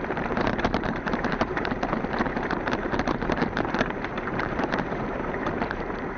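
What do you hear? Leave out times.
Wind rushing over the microphone and a bicycle rattling over a rough dirt trail.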